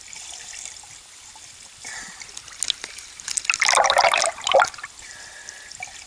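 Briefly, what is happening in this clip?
Water heard from a camera held underwater in shallow sea.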